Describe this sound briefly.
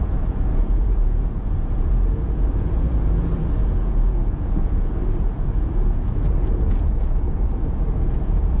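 A moving car's engine and road noise heard from inside the cabin: a loud, steady low rumble, with a faint engine hum that drifts up and down in pitch as the car speeds up and slows in traffic.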